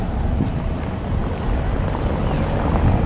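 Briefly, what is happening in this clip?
Outdoor street ambience: a steady low rumble of wind on the microphone mixed with traffic noise.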